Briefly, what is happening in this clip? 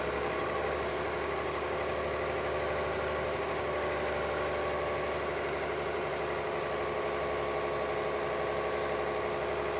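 Volvo B12B coach's DH12E 12-litre straight-six diesel idling steadily while the bus stands parked.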